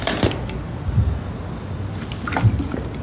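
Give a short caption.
A few faint clicks.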